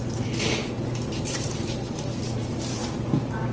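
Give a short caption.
Dry rub shaken from a plastic shaker bottle onto raw spatchcocked Cornish hens on a foil-lined sheet pan: a string of short, irregular shakes.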